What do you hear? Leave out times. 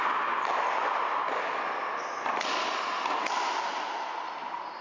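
Racquetball rally: a hard rubber ball struck by racquets and hitting the wall and floor, giving sharp thuds, over a loud steady noisy background in a large court.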